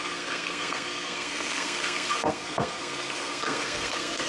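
Vegetables (beans, carrot, sweet corn, peas) sizzling as they go into a steel pot of sautéing onion and tomato. Two sharp knocks on the pot come about two seconds in, then lighter clinks as a spoon stirs them.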